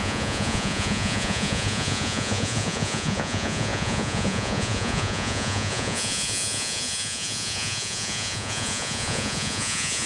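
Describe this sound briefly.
Freight train of loaded refrigerated boxcars rolling steadily past, steel wheels clattering over the rails.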